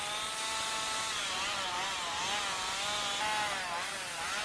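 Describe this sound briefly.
Gas chainsaw cutting into a wooden carving block.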